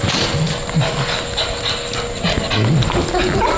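A husky dog panting quietly.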